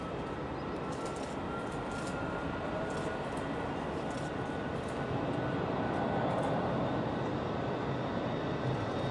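An Airbus A330-200's twin Rolls-Royce Trent 700 turbofans running at takeoff power on the runway roll: a steady roar with a thin whining tone over it, slowly growing louder.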